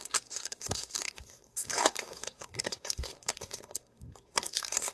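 A stack of trading cards being flipped through and shuffled by hand, a quick irregular run of clicks and rustles as the cards slide and snap against each other.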